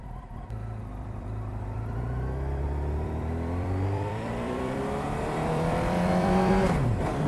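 2000 Honda CBR929RR Fireblade's inline-four engine, breathing through an Erion Racing full exhaust, accelerating hard. Its note rises steadily for several seconds, then drops sharply near the end.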